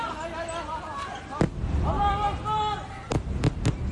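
Airstrike explosions in a phone recording: one sharp bang about one and a half seconds in followed by a low rumble, then three quick sharp bangs near the end. People's voices can be heard in the street throughout.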